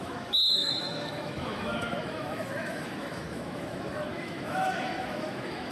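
Spectators' voices murmuring in a large gym hall during a wrestling bout, cut about half a second in by one sudden, loud, high-pitched squeal.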